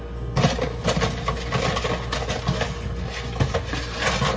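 Dry lasagna noodles crackling and snapping as they are bent and broken by hand, in a dense run of small cracks lasting about four seconds. The noodles are not breaking cleanly. A steady low hum runs underneath.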